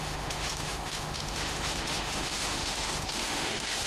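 Clear cellophane gift bag crinkling and rustling as it is gathered and handled, with many small irregular crackles.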